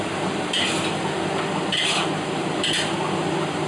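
A metal frying ladle stirs a stir-fry in a wok, scraping across the wok four times about a second apart, over a steady hiss of frying.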